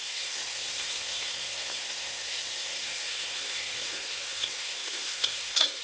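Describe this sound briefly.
Kimchi is tipped into a hot frying pan of melted vegan butter with onion, ginger and garlic.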